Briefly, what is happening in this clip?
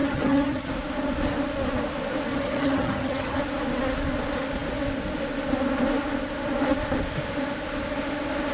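A colony of wild honeybees buzzing in a dense, steady hum as their comb is dug out of a cavity in the ground, the bees disturbed and flying around the nest.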